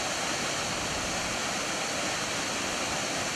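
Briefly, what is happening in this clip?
A tall waterfall's water plunging and crashing down the rock face, a steady, unbroken rush.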